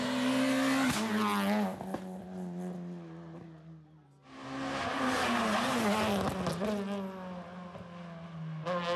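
Rally car engines at high revs, pitch stepping through gear changes, with a few sharp cracks. The sound falls away about four seconds in, rises sharply again with a hissing tyre-and-engine noise, then surges once more near the end.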